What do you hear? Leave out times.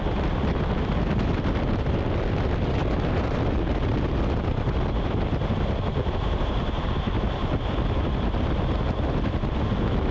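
Steady rush of air from an indoor skydiving vertical wind tunnel: the even noise of its fans and airflow, with a faint high whine.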